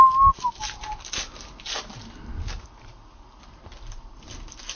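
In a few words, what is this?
whistling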